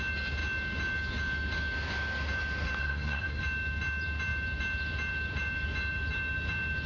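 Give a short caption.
A freight train of covered hopper cars rolling past: a steady low rumble with the fast clatter of wheels on the rails, and a steady high whine held over it.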